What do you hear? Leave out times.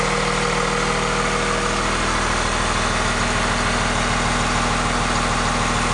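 A 2000 Blue Bird bus's rear-mounted diesel engine idling steadily, heard up close at its open engine compartment.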